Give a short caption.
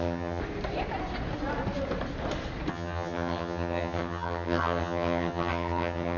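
Footfalls of a group of children jogging on a gym floor, an irregular patter of many steps, with the children chattering as they run.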